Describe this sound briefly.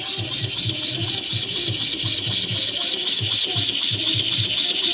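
Model horizontal mill engine running fast and steadily, its exhaust beating in a quick, even chuff over a constant hiss.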